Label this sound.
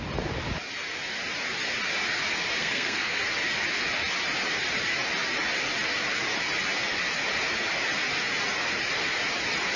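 jet aircraft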